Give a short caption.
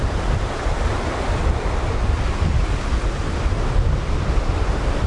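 Small breakers crashing and foaming up a pebbly sea beach.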